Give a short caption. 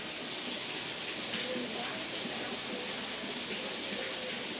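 Steady rushing, hissing rainforest ambience, even in level, with faint voices in the background.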